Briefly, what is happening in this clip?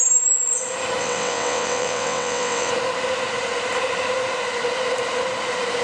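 Train running across the elevated railway viaduct overhead, a steady droning tone over rumble.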